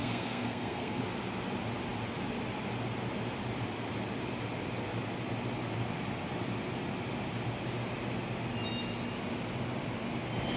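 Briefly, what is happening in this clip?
CSR Zhuzhou six-car LRT train pulling into the station and slowing, a steady electric hum with a whine that falls in pitch as it slows.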